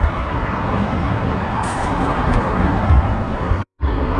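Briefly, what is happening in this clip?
Road traffic on a city street.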